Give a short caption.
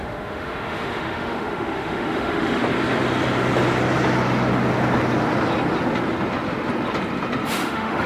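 Diesel locomotive passing close by, hauling a small shunter and a brake van.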